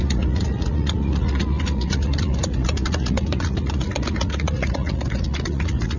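Boeing 737 landing rollout heard from inside the cabin: a loud, steady low rumble of the airliner racing down the runway, with fast, irregular rattling and clattering from the cabin throughout.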